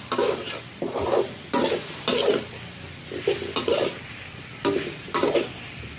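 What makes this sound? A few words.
wok stirring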